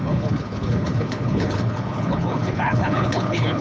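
A vehicle's engine running steadily under a low rumble of road noise, with short snatches of voices.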